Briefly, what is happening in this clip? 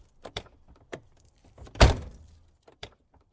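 A run of irregular clicks and knocks over a faint low hum.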